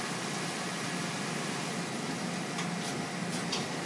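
Willemin Macodel W408B five-axis mill running a spring pass in stainless steel under flood coolant: a steady hiss and hum of coolant spray and spindle. A few faint ticks come about three seconds in.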